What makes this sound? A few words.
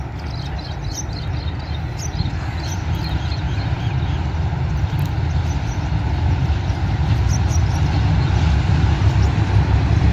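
train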